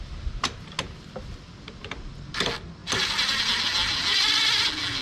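Cordless impact driver running for about two seconds, starting a little past halfway, as it drives a carburetor mounting screw back into a Briggs and Stratton mower engine. A few small clicks of handling come before it.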